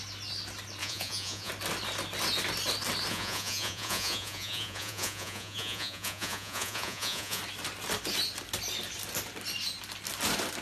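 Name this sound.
seed sack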